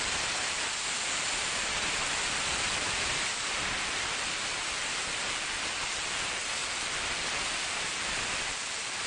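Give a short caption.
CNC cutting torch on a gantry table, with a quiet machine hum and a few clicks.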